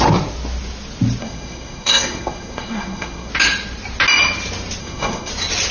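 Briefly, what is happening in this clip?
Jars and bottles knocking and clinking against a kitchen cupboard shelf as they are put away: a few soft knocks.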